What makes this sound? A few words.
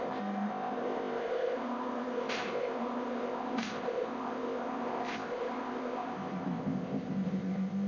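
race car engine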